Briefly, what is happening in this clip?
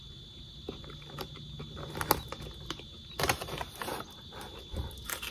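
Close chewing of a crunchy fried pork rind, quiet crackling crunches.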